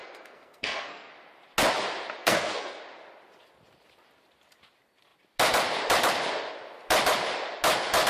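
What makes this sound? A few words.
rifle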